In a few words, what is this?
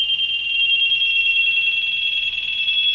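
test tone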